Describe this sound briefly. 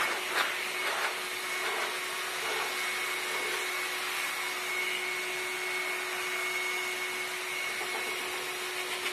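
Shop vac running as a blower, its hose blowing water off a car's door panel: a steady rush of air with a high motor whine.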